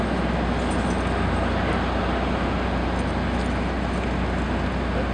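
White Pass & Yukon diesel locomotive running steadily, a low even engine hum under a constant hiss.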